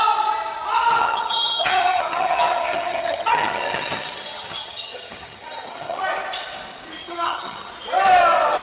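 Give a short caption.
Live sound of a basketball game in a large gym hall: players' shouts and calls echoing, with the ball bouncing on the wooden floor.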